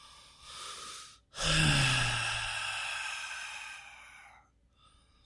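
A man breathes in, then lets out a long, breathy sigh with a low voiced hum that falls slightly in pitch and fades over about three seconds, close to the microphone.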